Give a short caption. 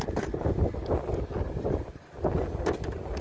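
Irregular light knocks, clicks and rattles of handling, over an uneven low rumble.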